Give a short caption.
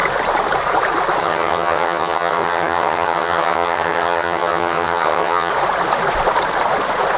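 River water flowing over rocks: a steady, even rushing.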